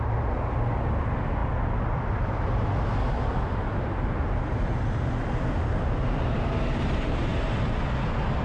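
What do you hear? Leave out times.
Steady city street traffic noise heard from a moving vehicle: a continuous low rumble of engines and tyres, with several vehicles passing by.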